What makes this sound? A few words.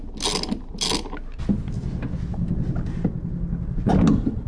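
socket ratchet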